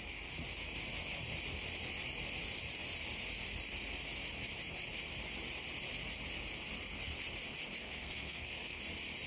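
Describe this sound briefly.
Cicadas singing.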